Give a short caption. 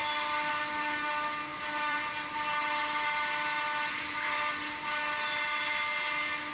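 CNC router with a 9.6 kW air-cooled HSD spindle routing contours in a particleboard panel: a loud, steady spindle whine with cutting noise.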